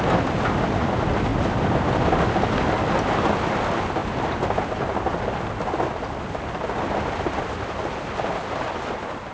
pluie-grenier
Rain on the roof of my attic
Pluis sur les tuiles de mon grenier
pluie, storm, attic